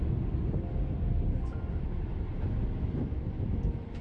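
Semi-truck's diesel engine and drivetrain heard from inside the cab while it drives: a steady low rumble with a couple of brief sharp clicks.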